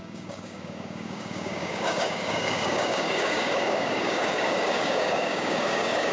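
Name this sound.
train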